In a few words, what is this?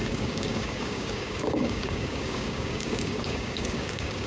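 frying pan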